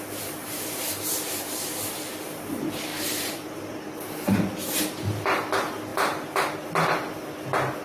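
Cloth duster wiping a chalkboard, a soft rubbing. About halfway through, chalk starts writing on the board: a string of about ten short, sharp strokes.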